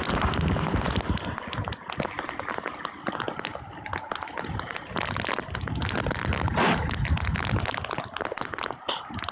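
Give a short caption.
Hurricane wind and rain hitting a phone's microphone: continuous, irregular crackling and buffeting.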